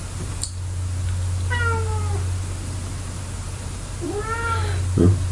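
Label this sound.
cat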